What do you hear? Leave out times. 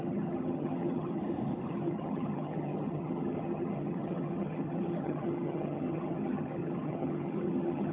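Jet airliner cabin noise in flight: the engines and rushing air heard from a window seat as one loud, constant, even drone with a steady low hum in it.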